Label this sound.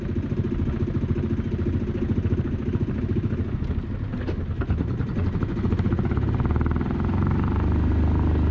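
boat engine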